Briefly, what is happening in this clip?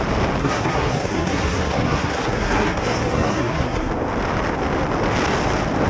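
Wind buffeting the microphone over a steady rush of water and engine noise aboard a boat underway.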